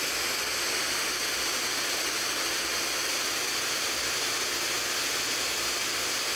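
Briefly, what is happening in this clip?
Steady static hiss from a Sangean weather radio's speaker, with no voice coming through: the weather station's signal is too weak to be received cleanly.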